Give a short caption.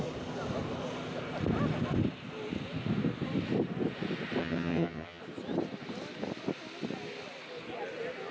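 Small radio-controlled model airplane's motor and propeller, a steady hum from overhead.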